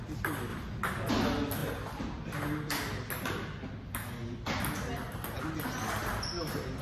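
Table tennis ball clicking off rubber paddles and the table top in play: about a dozen sharp, separate clicks, the loudest about a second in.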